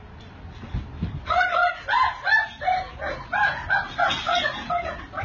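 A low thump about half a second in, then a woman's loud, repeated short screams, about three a second, as she is frightened by the prank.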